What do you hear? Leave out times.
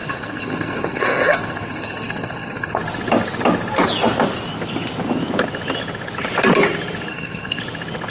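A riding lawnmower failing to crank when the key is turned: no starter or engine sound, only a few faint clicks and knocks.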